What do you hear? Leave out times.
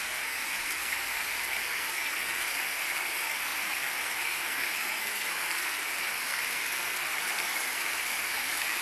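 Heavy rain falling steadily on puddles and a muddy dirt lane, an even, unbroken hiss of drops splashing.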